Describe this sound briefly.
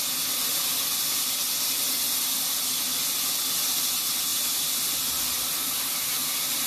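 Horizontal band sawmill running and sawing through a teak log: a steady, loud hiss of the blade in the wood over a constant low machine hum.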